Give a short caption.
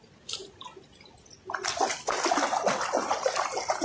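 Water splashing in a shallow river as a person lying in it kicks and moves her arms and legs, in several short bursts.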